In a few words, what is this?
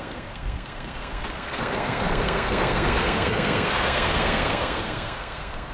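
waves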